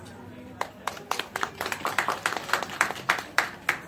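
Scattered applause from a small audience, a handful of people clapping, starting about a second in and dying away near the end.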